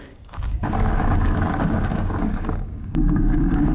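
Off-road wheelchair made from two electric fat-tyre bikes climbing a gravel trail: a steady, rough rumble of its fat tyres and frame on the gravel, picked up by a camera mounted on the chair. It gets louder about three seconds in.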